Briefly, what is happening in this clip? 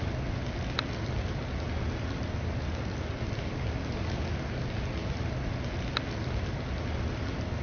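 Steady hiss of light rain falling outdoors, with a low rumble underneath and two sharp ticks.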